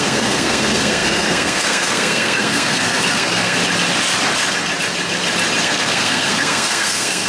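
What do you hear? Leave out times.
Loud, steady din of steel wire and rod processing machinery running in a metalworking factory, with no pauses.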